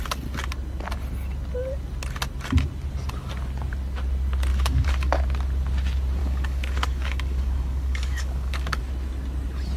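Low steady hum of an open safari vehicle's engine idling, growing a little louder about three and a half seconds in, with many scattered clicks and rustles over it.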